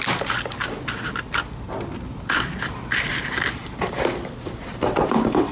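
Makeup brushes and a cardboard box with foam inserts being handled on a countertop: a scattered series of light clicks and taps, with brief rustles around the middle.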